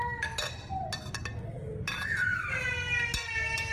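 Sharp clinks and knocks of a utensil and ceramic plate against the pot as grilled fish is scraped into boiling soup, about half a dozen, the loudest a knock a little over three seconds in. A continuous high, wavering pitched tone sounds underneath throughout.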